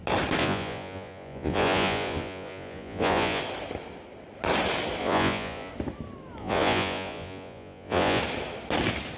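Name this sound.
fireworks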